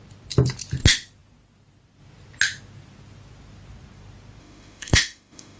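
A few separate sharp clicks while a ribbon end is cut and singed: a short cluster about a second in, a single click in the middle and another sharp click near the end. They come from scissors snipping the ribbon and a lighter being struck to melt the cut end.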